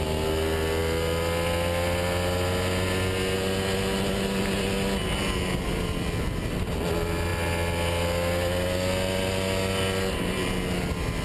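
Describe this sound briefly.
Kawasaki 150 RR's single-cylinder two-stroke engine under way, revving up and dropping back in pitch several times as the throttle opens and closes through the bends.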